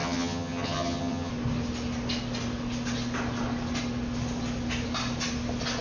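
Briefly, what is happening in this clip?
Vertical slow juicer running with a steady motor hum, its auger crushing apple slices and greens, with frequent sharp cracks and clicks as the pieces drop into the hopper and are broken up.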